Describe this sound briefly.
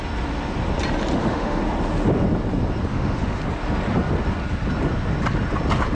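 Steady low rumble of city traffic and wind buffeting an action-camera microphone while riding an e-bike, with a handful of sharp clicks and rattles scattered through.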